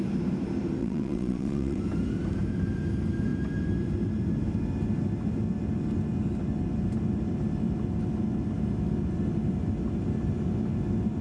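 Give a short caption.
Boeing 737-800's CFM56 jet engines heard from inside the cabin: a steady low rumble.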